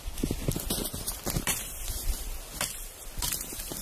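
A few sharp cracks and knocks at irregular intervals, from wood being snapped off or cut by hand.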